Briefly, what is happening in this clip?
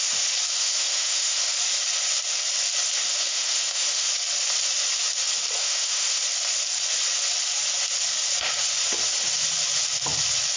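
Chicken pieces sizzling in a hot stainless steel pot, a steady high hiss.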